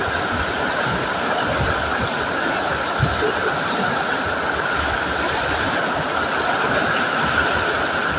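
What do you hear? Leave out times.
Fast-flowing river rushing steadily over rocks in rapids.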